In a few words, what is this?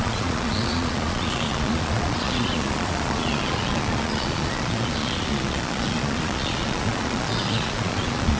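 bird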